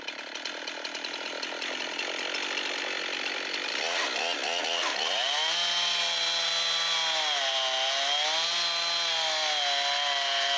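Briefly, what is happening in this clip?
Two-stroke gas chainsaw in an Alaskan chainsaw mill, ripping lengthwise along a log at full throttle. Its engine pitch wavers up and down as the load in the cut changes.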